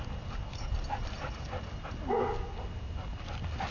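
A dog barks once, a short bark a little over halfway through, over a steady low background rumble.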